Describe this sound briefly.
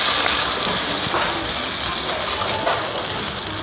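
Batter sizzling steadily in a round multi-well griddle pan.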